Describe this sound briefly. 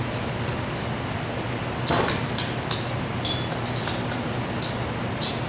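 Metal hand tools and small parts of a Zenoah G270RC two-stroke engine clinking and knocking during hand assembly.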